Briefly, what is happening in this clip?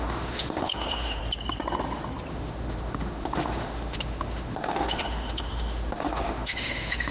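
Tennis rally on a hard court: a string of sharp racket strikes and ball bounces over a quiet crowd.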